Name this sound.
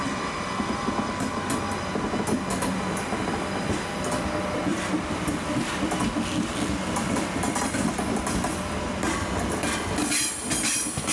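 train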